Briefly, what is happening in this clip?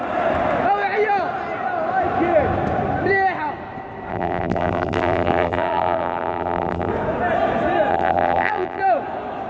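Men's voices shouting and calling out, echoing in a large sports hall during a kickboxing bout, with a few sharp thuds of blows landing.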